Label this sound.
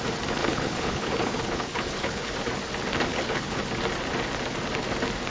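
rain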